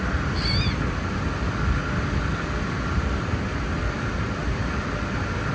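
A short wavering animal cry about half a second in, over a steady low rumble.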